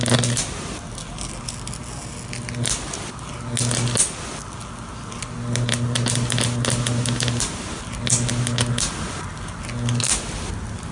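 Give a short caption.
Homemade Jacob's ladder.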